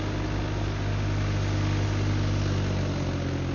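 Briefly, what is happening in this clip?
Tractor diesel engine running at a steady speed.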